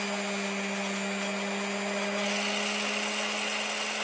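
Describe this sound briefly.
A few sharp snips as fret wire is cut with pliers.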